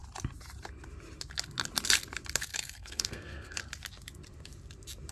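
A foil trading-card pack (Topps Match Attax) being torn open by hand: crinkling wrapper and sharp crackling tears, loudest about one and a half seconds in.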